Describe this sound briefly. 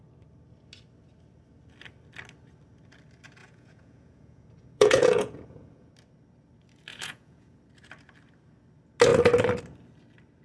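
Ice cubes being knocked out of a plastic ice tray and dropped into a clear plastic cup.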